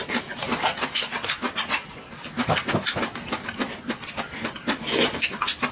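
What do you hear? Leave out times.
Close-miked eating of noodles: rapid wet slurps, chewing and smacking mouth sounds, one quick noise after another.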